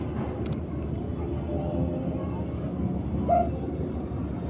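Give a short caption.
Steady high-pitched insect chirring.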